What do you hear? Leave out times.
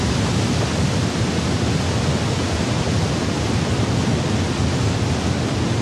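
Whitewater rushing through a narrow rocky gorge.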